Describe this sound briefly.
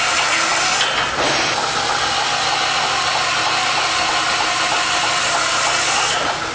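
CNC beam drill spindle running a 13/16-inch Ocean Penetrator drill bit through 3/8-inch structural steel: a loud, steady drilling noise with a held tone.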